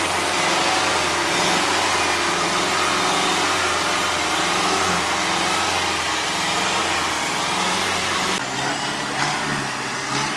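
Off-road vehicle engine running, its pitch wavering slightly, under a heavy rush of noise; the sound changes abruptly about eight seconds in.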